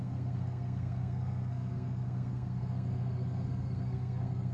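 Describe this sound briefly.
Miele Novotronic W925 front-loading washing machine in its wash phase, the empty drum turning in water, with a steady low motor hum.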